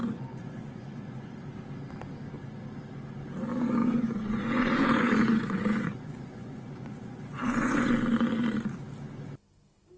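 American bison bellowing: two long, low calls, the first starting about three and a half seconds in and lasting over two seconds, the second shorter. A steady background noise runs under them and cuts off suddenly near the end.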